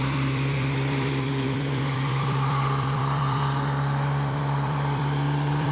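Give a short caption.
Outboard boat motor running at speed with a steady drone.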